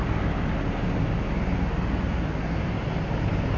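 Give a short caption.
Sikorsky HH-60 Black Hawk helicopter flying, with the steady beat of its main rotor and the sound of its twin turbine engines.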